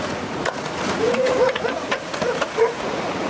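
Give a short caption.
Skateboard wheels rolling on rough pavement, a steady rumble broken by several sharp clacks of the board.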